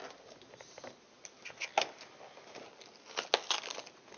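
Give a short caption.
Thin cardboard cookie box being torn open by hand, with the paper wrapping inside crinkling.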